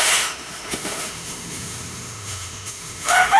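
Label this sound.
rooster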